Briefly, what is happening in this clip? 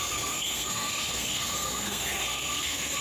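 Forest ambience: a steady high-pitched insect drone under many birds chirping and calling.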